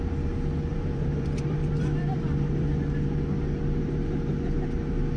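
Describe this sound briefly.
Cabin noise of a Boeing 787-9 taxiing: a steady low rumble with a constant hum and a steady mid-pitched tone, heard from inside the passenger cabin.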